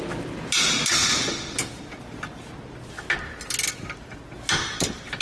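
Metal hand tools clinking and knocking against a front brake caliper bracket and its bolts while a bracket bolt is being undone, with a brief noisy burst about half a second in and scattered sharp clicks, several close together near the end.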